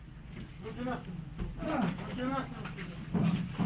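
Men's voices calling out short commands ("here, here") in bursts, over a steady low background rumble.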